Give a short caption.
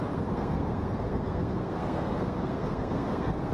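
Paramotor engine and propeller running steadily in flight, mixed with heavy wind rushing over the microphone.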